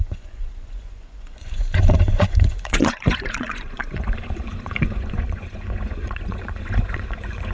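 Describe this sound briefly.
Kayak capsize.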